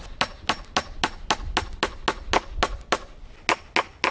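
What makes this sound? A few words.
hammer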